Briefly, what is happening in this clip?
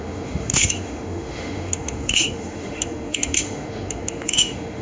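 Balisong (butterfly knife) being flipped.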